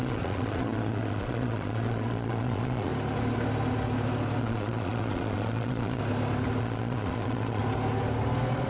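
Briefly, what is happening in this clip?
Kubota M9540 tractor's diesel engine running steadily while driving and pushing soil.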